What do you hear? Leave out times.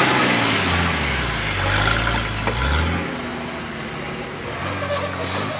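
Engines of modified 4x4 trial vehicles revving up and down as they crawl over rock, the pitch rising and falling again and again.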